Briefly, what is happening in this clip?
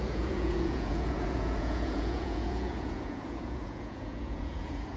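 Road traffic.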